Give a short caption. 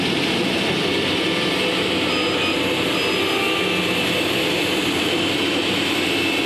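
Harsco track relaying train's engines and machinery running steadily: a loud, even drone with a steady high whine.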